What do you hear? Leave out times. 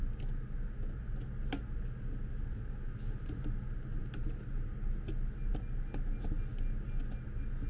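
Scattered sharp plastic clicks and taps from fitting a switch button into an electric kettle's plastic handle by hand, over a steady low hum.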